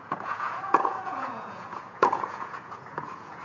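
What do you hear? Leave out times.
Tennis rally.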